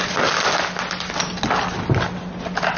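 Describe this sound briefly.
Plastic packaging crinkling and rustling in irregular crackles as a white mailer package is opened and rummaged through by hand, over a faint steady hum.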